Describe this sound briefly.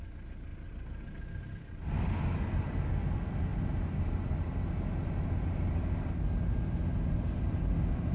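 Camping-car engine heard from inside the cab, first fairly low and steady.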